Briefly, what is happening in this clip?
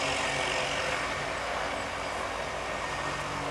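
Pratt & Whitney Canada PT6A-114A turboprop of a Cessna 208B Grand Caravan running steadily at low power with the propeller turning slowly: an even turbine rush with a low propeller hum.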